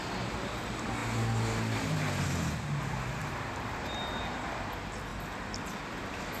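Road traffic: a motor vehicle's engine passes, swelling and fading about one and a half seconds in, over a steady traffic hum.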